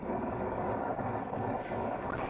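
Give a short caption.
Car cabin noise from a dash cam on a packed-snow road.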